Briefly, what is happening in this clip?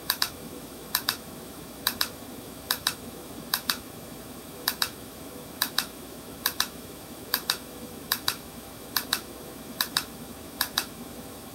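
Remote control buttons being pressed one after another to scroll an IPTV box's menu list.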